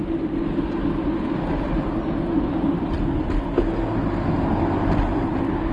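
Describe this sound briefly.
Steady noise of a bicycle ride: a constant rush with a steady low hum and a few faint clicks.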